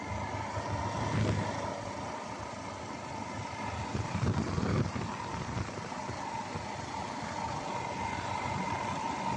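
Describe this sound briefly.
Yamaha motorcycle engine running while the bike is ridden along at moderate speed, with wind and road noise.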